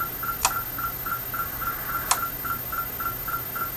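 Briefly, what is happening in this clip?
Kenwood TS-430S HF transceiver stepping through its bands.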